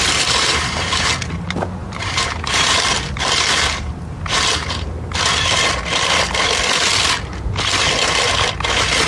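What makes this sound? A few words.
RC truck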